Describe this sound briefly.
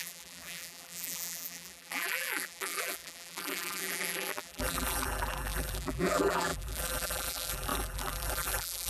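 A cat meowing several times.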